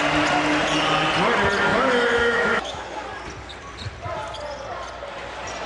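Basketball arena crowd noise with many voices for almost three seconds, then an abrupt drop to quieter court sound with a few scattered basketball bounces.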